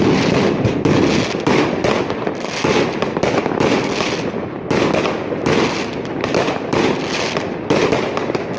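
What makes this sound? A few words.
fireworks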